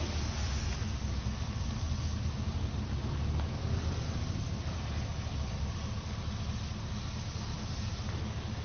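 The truck's 6.0-litre V8 idling steadily, with an even hiss over it.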